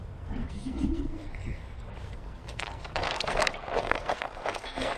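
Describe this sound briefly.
Handling noises from a plastic soft-drink bottle and rubber-gloved hands: irregular crinkling, clicks and knocks in uneven bursts.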